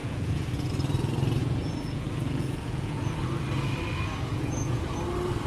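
Motorcycle and car engines running steadily close by in a crowded street, with general street bustle.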